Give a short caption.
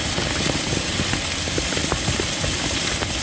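Steady hiss of rain on the lavvu's canvas flysheet mixed with a pan sizzling on the stove, with a few light knocks from cutting a bread roll.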